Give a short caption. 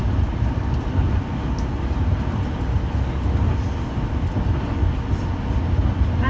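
Running noise inside a Tama Monorail straddle-beam train between stations: a steady low rumble of its rubber tyres on the concrete guideway, with a faint steady hum over it.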